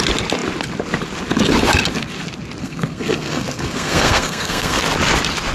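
Small, irregular water splashes at the surface beside a float tube while a fly line is handled, with crackly rustling close to the microphone and a couple of louder splashes about one and a half seconds in and about four seconds in.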